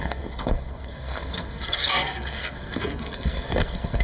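A few scattered knocks and handling noises from gear being moved about in a jon boat, over a low steady rumble of wind.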